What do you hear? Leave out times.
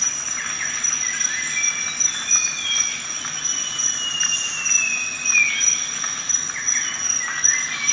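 Crickets trilling steadily at a high pitch.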